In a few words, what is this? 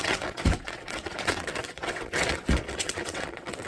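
plastic bag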